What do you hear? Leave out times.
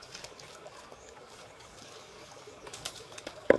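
Hands rubbing and squishing a wet chili-and-herb paste into a slab of raw beef ribs.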